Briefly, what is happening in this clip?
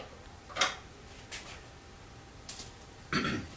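Oiled steel gas piston of an Ithaca Mag-10 10-gauge shotgun being slid onto the barrel lug: a few short metal scrapes and clicks.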